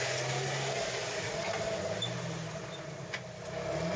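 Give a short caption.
Jeep Wrangler TJ engine revving up and down as the Jeep crawls through deep mud ruts, its pitch rising and falling several times.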